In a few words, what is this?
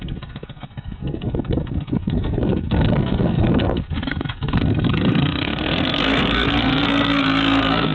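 ATV engine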